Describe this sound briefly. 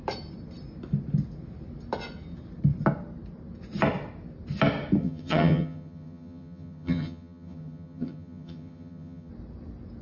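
Kitchen knife cutting Charentais melon wedges on a bamboo cutting board.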